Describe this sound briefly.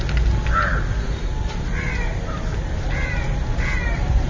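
Crows cawing in the distance, faint.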